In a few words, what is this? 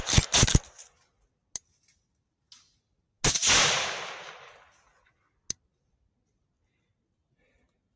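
rifle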